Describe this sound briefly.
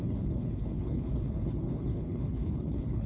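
Steady cabin roar of a Boeing 737-900ER in descent, heard from a seat over the wing: its CFM56-7B turbofan engines and the rush of air past the fuselage make a deep, even rumble, with a faint steady whine above it.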